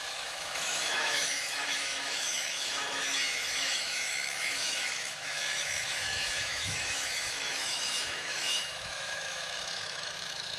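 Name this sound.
angle grinder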